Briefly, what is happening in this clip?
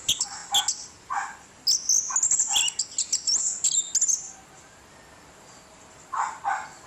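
Orange-headed thrush singing in a harsh, coarse voice.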